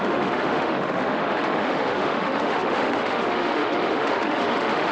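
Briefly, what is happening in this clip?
Steady rushing noise of skiing downhill: wind on the microphone mixed with skis sliding over packed snow.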